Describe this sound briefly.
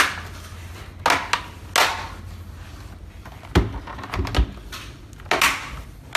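Dell Inspiron 15 5000 laptop's bottom cover clips snapping into place as the cover is pressed down along its edges: about seven sharp clicks at irregular intervals.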